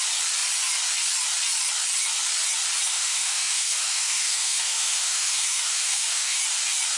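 Handheld electric grinder running steadily as it shapes a sonokeling (Indian rosewood) knife handle: a continuous high grinding hiss of the bit against the wood.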